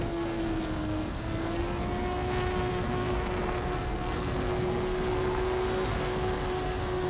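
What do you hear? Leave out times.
ParkZone Corsair RC plane's electric motor and propeller heard from an onboard camera in flight: a steady whine over loud rushing air noise.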